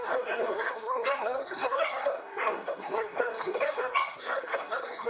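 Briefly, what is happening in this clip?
Many kenneled shelter dogs barking at once, a dense run of overlapping barks that goes on without a break.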